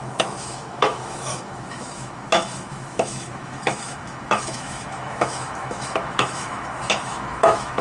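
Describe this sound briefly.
Wooden spatula knocking and scraping in a stainless-steel frying pan of oil: scattered sharp clicks.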